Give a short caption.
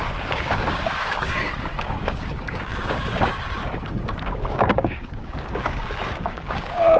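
Water rushing and slapping along a kayak hull as a hooked shark tows the kayak, with wind on the microphone.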